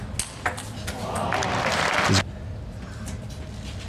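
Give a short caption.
Table tennis ball being hit back and forth in a fast rally: quick sharp clicks off the paddles and table.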